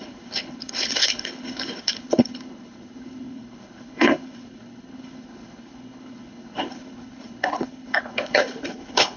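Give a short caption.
Crinkly plastic toy wrapper being crumpled and torn open by hand, in dense rustling bursts.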